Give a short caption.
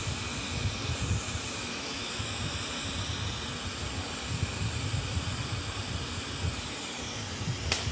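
Bench-mounted glassworking torch burning with a steady hiss while a borosilicate glass sculpture is heated in its flame, with a low, uneven rumble under the hiss.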